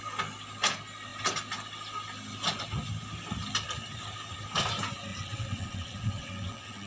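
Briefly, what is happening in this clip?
Compact hydraulic excavator's engine running steadily with a constant high whine, the engine surging under load as the bucket digs, and several sharp metal clanks scattered through.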